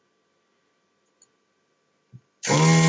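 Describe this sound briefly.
A few faint ticks.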